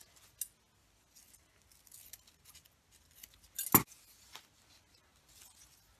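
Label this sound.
fabric handling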